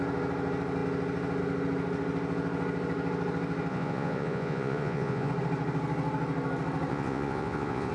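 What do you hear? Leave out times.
A 2005 Suzuki Boulevard C50's 805 cc V-twin engine idling steadily.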